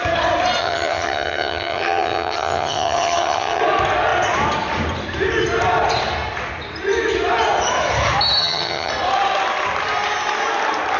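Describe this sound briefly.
A basketball being dribbled and bounced on a hardwood gym floor during live play, with shouting and talking from players and spectators echoing around the large gym.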